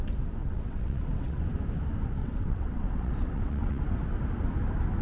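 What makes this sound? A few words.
road traffic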